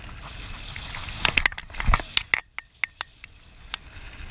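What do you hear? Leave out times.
Mountain bike rolling fast downhill on a gravel track: a steady crunch and rumble of the tyres on loose stones, with frequent sharp clicks and clatters from the bike jolting over bumps.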